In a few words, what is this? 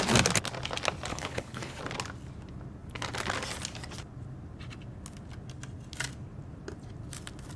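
foil bag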